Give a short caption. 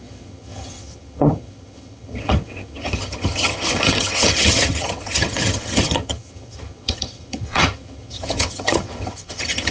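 Gloved hands handling an Apple Watch case and its silicone sport bands on a table. There are three sharp taps or clicks.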